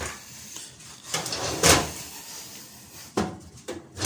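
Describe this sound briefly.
Handling noise from a handheld phone: several short rubbing and scuffing bursts at uneven intervals.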